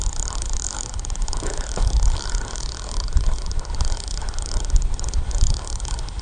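Spinning reel being cranked to wind in line, a fast fine clicking whir that stops near the end, over a steady low rumble.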